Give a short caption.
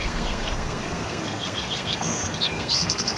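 Waterfall rushing steadily.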